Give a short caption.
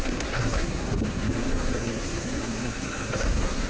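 Mountain bike rolling over a dusty dirt singletrack: a steady rumble of tyres and trail noise.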